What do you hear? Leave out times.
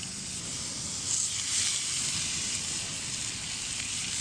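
Lingcod fillets frying in a hot pan on a portable camp stove: a steady sizzle.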